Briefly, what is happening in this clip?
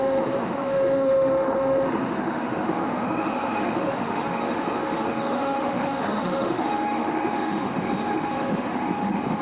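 JCB 3DX backhoe loader's diesel engine running steadily under load, with steady whining tones over it, as its loader arm and stabilizers lever the machine onto a truck bed.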